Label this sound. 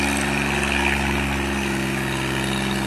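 tractor engine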